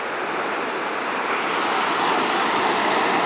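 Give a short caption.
Surf breaking on a sandy beach.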